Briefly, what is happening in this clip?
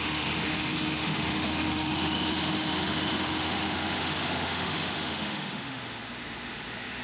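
Double-decker bus at a stop.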